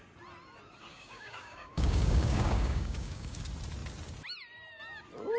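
Newborn bully puppies squeaking and crying while held in a hand: faint squeaks at first, shriller squeals near the end, and one long steady cry that drops in pitch as it ends. In the middle a loud rush of deep noise cuts in suddenly and fades over about two and a half seconds.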